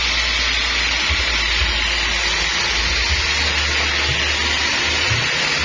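Homemade band sawmill running with a steady, high hiss and a low hum underneath.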